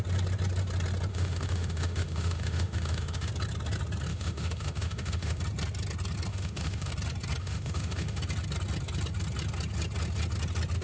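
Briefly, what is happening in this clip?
The 1937 Dodge hot rod truck's engine idling steadily on its freshly refreshed Quadrajet carburetor.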